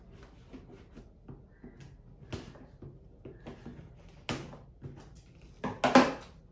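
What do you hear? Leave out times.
Scissors snipping packing tape on a cardboard box, with scattered clicks, scrapes and knocks as the box is handled.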